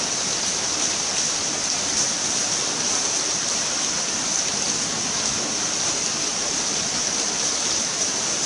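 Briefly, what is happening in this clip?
Steady rain falling: an even, continuous hiss with faint scattered drop ticks.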